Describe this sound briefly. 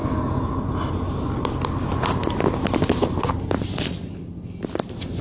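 Low, steady road rumble inside a moving car's cabin.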